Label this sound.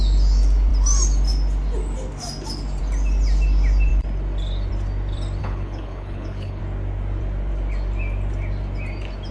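birds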